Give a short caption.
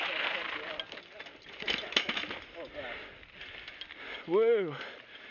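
Mountain bike riding down a dirt forest trail: tyre noise and sharp rattling clicks of the bike over rough ground.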